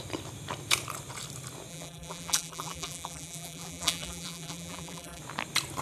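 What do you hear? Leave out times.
Close-miked chewing and biting of a crispy KFC burger, with irregular crunches and sharp wet mouth clicks running throughout.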